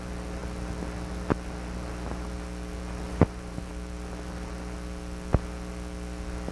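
Steady low electrical hum with faint hiss, broken by three sharp clicks about two seconds apart: the background noise of an old film transfer that carries no live sound.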